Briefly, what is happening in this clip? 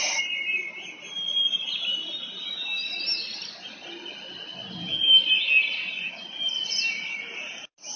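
Nature-film soundtrack.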